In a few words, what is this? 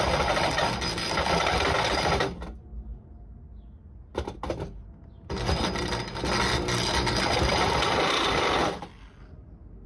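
electric drill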